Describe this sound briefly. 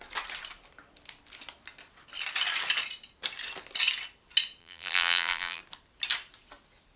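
Dishes and cutlery clinking and clattering in irregular bursts, with quiet gaps between.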